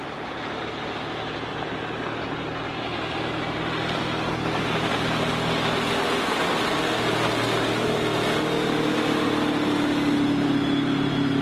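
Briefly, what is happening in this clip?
Bayliner 192 Cuddy's MerCruiser 3.0-litre four-cylinder sterndrive running at planing speed, a steady engine drone growing louder as the boat passes.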